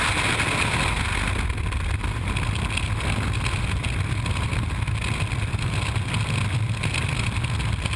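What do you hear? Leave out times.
Loud, steady rush of freefall wind buffeting a skydiver's helmet-mounted camera microphone.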